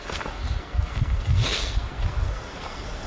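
Wind rumbling on the microphone, with irregular low thuds of footsteps along a woodland track. A short, brighter rustling noise comes about halfway through.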